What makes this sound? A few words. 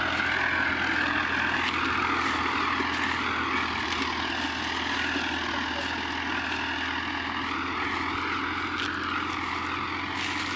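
tractor engine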